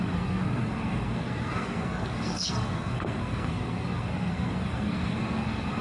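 Steady low engine hum of motor traffic. A brief high chirp comes about two and a half seconds in, followed by a single sharp click.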